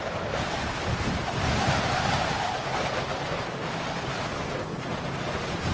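A steady, wind-like rushing noise with a pulsing low rumble underneath, like a storm; it swells about two seconds in and surges again near the end.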